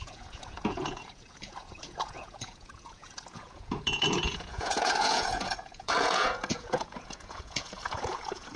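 Hand-washing dishes in a plastic basin: small clinks and knocks of steel bowls and pots with water sloshing, and two louder splashing clatters about four and a half and six seconds in.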